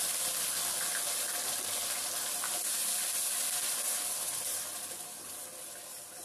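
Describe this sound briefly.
Wet ground onion paste poured into hot oil in a steel kadhai.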